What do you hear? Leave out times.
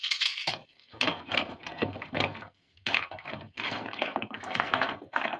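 Small plastic toy kitchen pieces clicking and clattering as they are handled and set down, in short bursts with brief pauses between.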